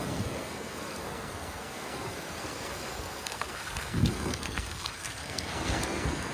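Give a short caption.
Small waves washing in over a bed of seashells at the water's edge, the shells clicking and rattling as the water surges up and drains back.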